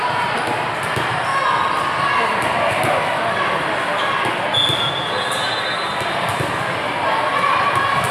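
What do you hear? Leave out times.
Volleyballs being hit and bouncing on the hard courts of a large echoing sports hall, over the steady chatter of players and spectators. Short referee whistle blasts sound several times.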